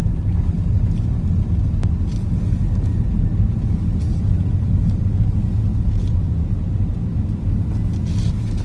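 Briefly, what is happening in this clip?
Car driving, heard from inside the cabin: a steady low rumble of engine and road noise, with a few short knocks.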